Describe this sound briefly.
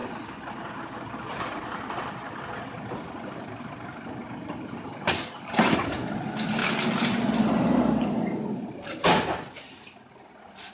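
Natural-gas-powered automated side-loader garbage truck working its hydraulic arm to grab, lift and dump wheeled carts. The engine and hydraulics swell in two long cycles, with loud bangs as the carts are shaken out and knocked back down, and short high squeals near the top of each cycle.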